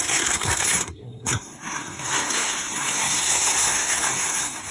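A hand rustling inside a cardboard granola box, then granola pouring out of the box in a steady stream onto a bowl of cooked apple pieces.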